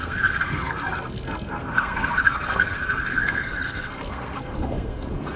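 Spinning fishing reel being cranked, a rattly whir from its turning gears and bail for about four seconds, then briefly again near the end. A steady low rumble of wind on the microphone lies underneath.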